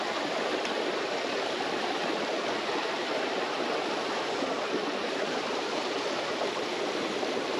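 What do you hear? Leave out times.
Steady rush of water flowing in a small ditch, an even unbroken hiss.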